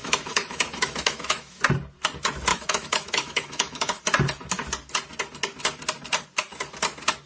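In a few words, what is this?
toggle switch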